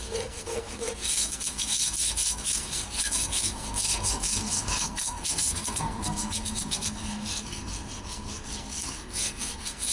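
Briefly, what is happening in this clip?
Brush scrubbing tile grout in quick, repeated back-and-forth strokes, working off the top discoloured layer.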